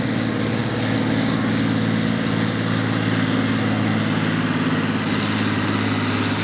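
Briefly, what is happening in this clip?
Farm-stock diesel pulling tractor running loud and steady at high revs.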